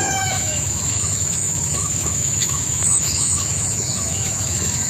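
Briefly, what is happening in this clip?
A rooster crowing.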